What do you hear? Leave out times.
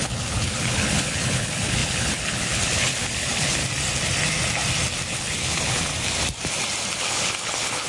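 New York strip steaks searing in oil on a hot propane flat-top griddle, with asparagus alongside: a steady sizzle.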